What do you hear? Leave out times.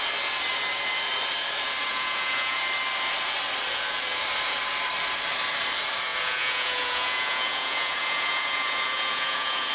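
Electric-motor-driven chain sawmill cutting lengthwise through a log, a loud, steady run with a high-pitched whine. The chain's cutting tips are badly ground, so it makes dust instead of chips.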